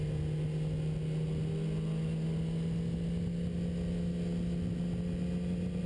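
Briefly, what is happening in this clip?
BMW S 1000 RR's inline-four engine heard from a camera mounted on the bike, running at moderate throttle. Its note climbs slowly for most of the stretch.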